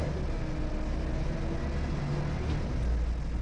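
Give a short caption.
Rear-mounted six-cylinder diesel engine of a Volvo B7RLE city bus heard from inside the cabin while the bus drives, a steady low drone.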